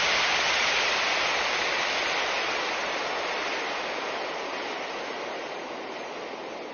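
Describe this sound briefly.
Steady rushing noise with no distinct events, fading out slowly and evenly.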